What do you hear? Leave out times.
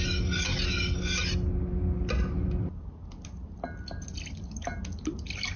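Kitchen handling sounds from making green onion kimchi.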